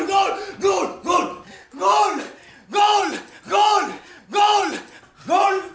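Football fans shouting a rhythmic victory chant after a goal. About nine loud, arching calls each rise and fall in pitch, quick at first and then roughly one a second.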